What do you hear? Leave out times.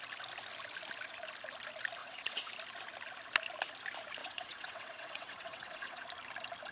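Garden pond water feature trickling and splashing steadily: water spilling from a birdbath-style fountain bowl and over a small rock cascade into preformed pond basins.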